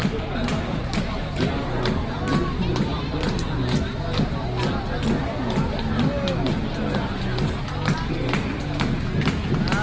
In the temples square, Community residents festivals, Vendors, Children are performing, Binaural recordings, Sony PCM D100+ Soundman OKM II
Taoyuan City, Daxi District, 1 November 2017